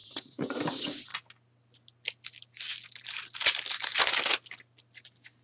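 A foil trading-card pack being torn open and its wrapper crinkling, in two spells of rough tearing and crinkling, about half a second in and again from about two and a half to four and a half seconds in.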